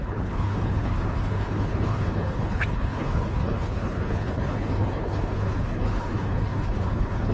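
Steady street traffic noise, a low rumble of passing vehicles, which cuts out abruptly for a moment near the end.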